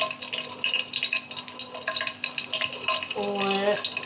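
Cooking oil sizzling and crackling in a pot around whole spices (a cinnamon stick, then star anise dropped in), with many small irregular pops. A voice is heard briefly near the end.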